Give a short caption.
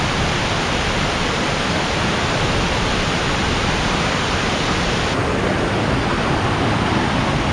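Waterfall cascades rushing: a steady, dense hiss of falling water.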